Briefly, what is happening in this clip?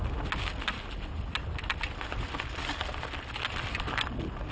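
Mountain bike descending a rough dirt trail fast, heard from a helmet-mounted camera: a steady low rumble of wind and rolling, broken by irregular sharp clicks and knocks from the bike jolting over the ground.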